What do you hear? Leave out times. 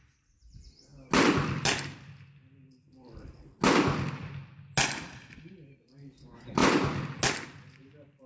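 Winchester Model 1903 semi-automatic rifle firing its .22 Winchester Automatic cartridges.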